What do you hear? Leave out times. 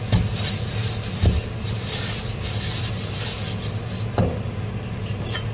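Food prep on a counter: a plastic bag rustles and a few light knocks sound as a red onion is handled.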